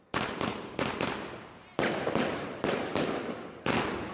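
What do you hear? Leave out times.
Consumer fireworks battery firing aerial bursts overhead.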